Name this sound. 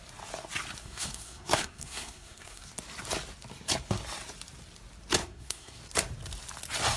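slime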